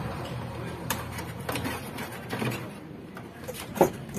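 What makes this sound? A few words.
vehicle engine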